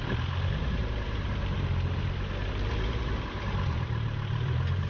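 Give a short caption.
Volvo XC90 engine running as the SUV drives slowly along a muddy, rutted track, its pitch rising and falling a little as the revs change, heard from a camera mounted low on the outside of the body beside the front wheel.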